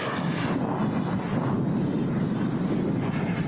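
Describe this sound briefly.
A model jet's 90 mm electric ducted fan (WeMoTec Midi Evo on a HET 700-68 brushless motor) whines at high pitch.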